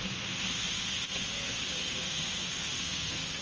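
Steady hiss of heavy rain on a car and its tyres on a flooded road, heard from inside the car, slowly fading toward the end.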